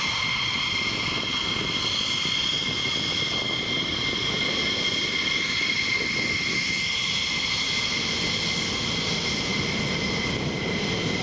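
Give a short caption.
Fighter-jet turbofan engines running as the aircraft roll along the runway, a steady roar with a high turbine whine.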